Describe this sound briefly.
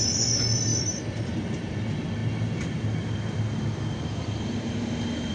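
Electric passenger train, a PKP Intercity Siemens Taurus (EU44 Husarz) locomotive hauling IC coaches, rolling past close by along the platform.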